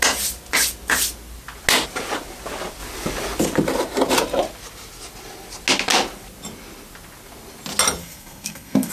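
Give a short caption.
Handling sounds from dismantling and cleaning an old wooden fillister plane: scattered knocks and clinks of its metal iron, fittings and hand tools against the wooden body and the table, with stretches of scraping and rubbing.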